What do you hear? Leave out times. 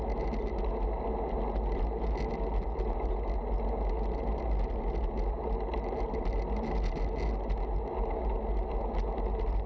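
Steady wind and road rumble picked up by an action camera mounted on a moving road bike, heaviest at the very bottom, with scattered small clicks and rattles from the bike going over the road surface.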